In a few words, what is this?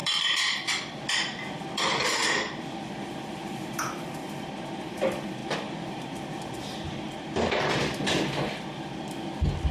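dishes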